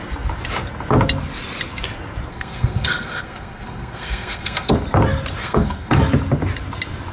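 A glass bottle used as a rolling pin, rolling over naan dough on a bamboo cutting board: a low rolling rumble with sharp knocks of glass against the wooden board, one about a second in and several close together around five to six seconds in.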